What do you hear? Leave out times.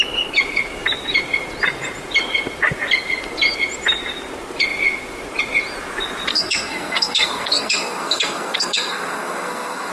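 Peregrine falcon giving its 'ee-chup' call, a call used between mates in courtship and at the nest.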